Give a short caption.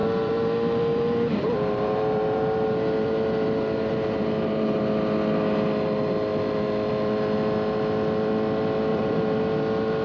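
Motorcycle engine running steadily while riding, its pitch dipping and stepping to a new level a few times, with a steady rushing noise underneath.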